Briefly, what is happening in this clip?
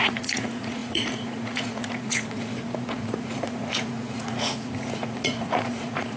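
Close-miked eating of instant noodles and boiled egg: irregular wet mouth clicks and chewing, with a fork tapping on a glass plate, over a steady low hum.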